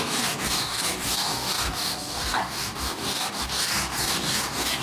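A cloth duster wiping chalk off a chalkboard, in quick back-and-forth rubbing strokes, about two or three a second.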